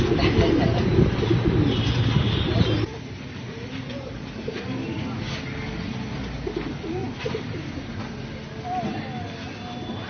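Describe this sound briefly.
Many fancy pigeons cooing at once in a caged loft, a dense chorus of overlapping low coos.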